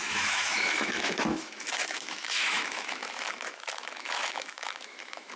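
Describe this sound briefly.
Crinkling and rustling of a cardboard firework box and its packaging being handled close up.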